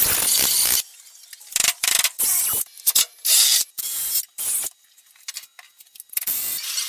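Porter-Cable router running for about a second, then cut off, followed by a quick string of short, abruptly clipped bursts of workshop tool noise separated by near-quiet gaps.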